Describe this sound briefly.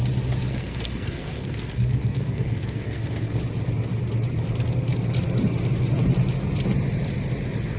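Sleet pellets ticking on a car's windshield and body, heard from inside the cabin, with scattered sharp clicks.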